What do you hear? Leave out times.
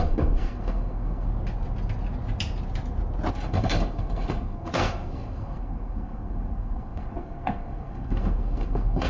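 2016 Toyota Tundra's plastic door trim panel being pressed back onto the door, its clips snapping home.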